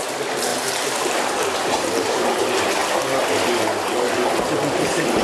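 Water sloshing and splashing in a shallow plastic tub as a large koi is handled in it.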